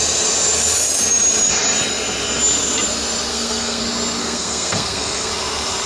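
Steady machine drone with a high, unchanging whine over it, and a few light clicks.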